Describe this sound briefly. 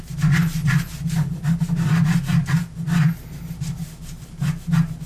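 Pen nib scratching across paper in quick runs of short sketching and hatching strokes, with brief pauses between the runs, over a steady low hum.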